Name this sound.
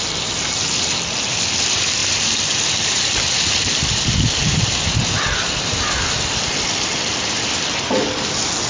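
frying butter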